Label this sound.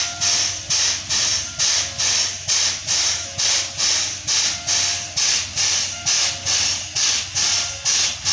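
steam locomotive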